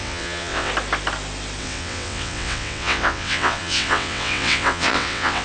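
Table tennis ball clicking off the bats and the table in a rally: a few sharp ticks around a second in, then a quicker run of ticks from about three seconds on.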